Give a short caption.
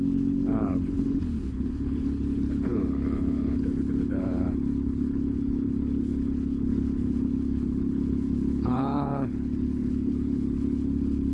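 Triumph Thruxton's parallel-twin engine running steadily while cruising on city streets.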